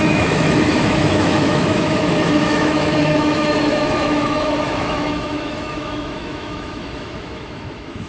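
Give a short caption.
Freight train wagons rolling past close by.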